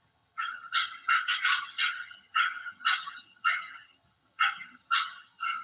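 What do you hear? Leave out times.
A dog barking.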